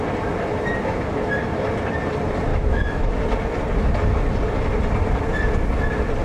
essen hbf - rolltreppe, ausgang hachestr.
rolltreppe, ausgang hachestr.